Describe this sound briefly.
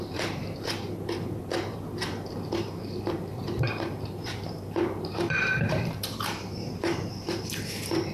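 A person chewing close to the microphone.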